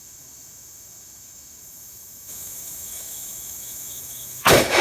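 Steady high-pitched insect noise, then near the end a single loud shot from a muzzle-braked Bergara LRP Premier rifle in .308 Winchester, its blast trailing off in echo.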